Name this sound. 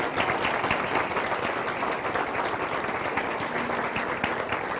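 applause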